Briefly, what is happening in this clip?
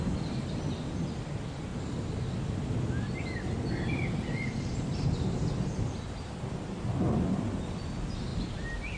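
Outdoor ambience.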